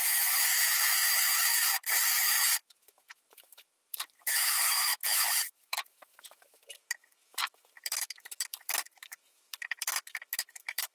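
Power drill with a 38 mm bit boring into the end of an Oregon log to clear out a mortise. It runs under load for about three seconds with a brief break, then again in a short burst about four and a half seconds in, followed by scattered light clicks and knocks.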